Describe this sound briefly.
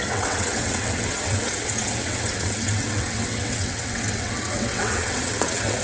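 Urad dal vadas deep-frying in hot oil in a steel kadai: a steady sizzle with scattered crackles and pops.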